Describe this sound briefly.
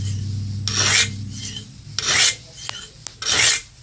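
A Lansky rod-guided sharpening hone being drawn along a clamped knife blade's edge.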